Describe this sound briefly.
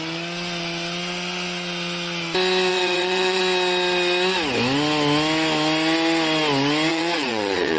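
Two-stroke chainsaw running at high revs in a chainsaw mill, ripping a log lengthwise.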